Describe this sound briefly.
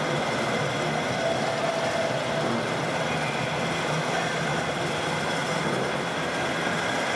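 Manchester Metrolink M5000 trams running through the tram station: a steady rumble of steel wheels on the rails, with a few brief faint wheel squeals.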